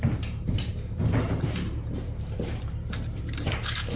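Light metal clicks and scrapes from a steel hole-saw arbor being handled and fitted into a 3-5/8-inch hole saw, irregular, with a sharper click near the end.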